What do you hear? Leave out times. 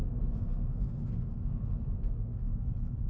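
Steady low rumble inside the cabin of a Subaru BRZ on the move: its flat-four engine running through a Borla stainless axle-back exhaust, mixed with tyre and road noise.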